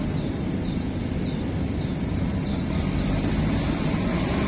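Steady low rumble of an engine or machine running, with a faint high chirp repeating every half second or so.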